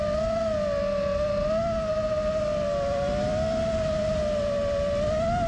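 FPV racing quadcopter's motors and propellers whining at a steady, slightly wavering pitch over a low rumble.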